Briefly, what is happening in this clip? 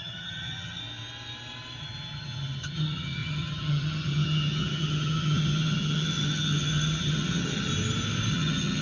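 MD500 helicopter's Allison 250 turboshaft engine starting and spooling up: a whine climbs steadily in pitch and grows louder throughout.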